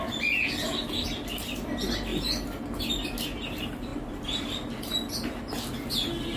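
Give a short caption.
Close mouth sounds of two people eating rice with posto by hand: wet chewing and lip smacks, with fingers squishing the rice on the plates.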